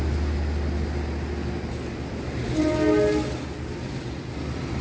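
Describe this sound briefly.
Railway diesel engine running steadily at idle next to the platform, a deep continuous hum.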